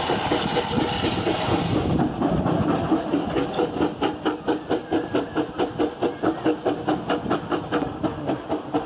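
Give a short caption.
Steam railmotor's small steam engine working, with a regular beat of exhaust chuffs.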